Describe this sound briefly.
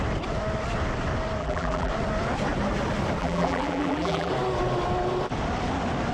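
Pro Boat Blackjack 42 RC catamaran's brushless motor whining at speed over rushing water and spray, heard from on board.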